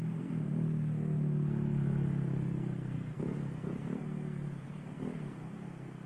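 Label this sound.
engine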